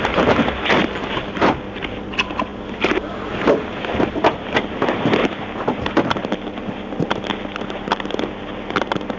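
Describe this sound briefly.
Gunfire.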